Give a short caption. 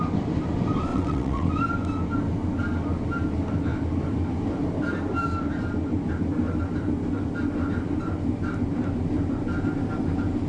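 Interior running noise of a moving British Rail Class 314 electric multiple unit: a steady low electrical hum over wheel-on-rail rumble, with brief squeals from the wheels.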